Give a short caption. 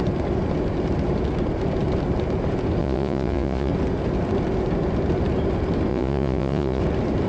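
Steady low background rumble with a faint constant hum underneath, unchanging throughout and with no voices.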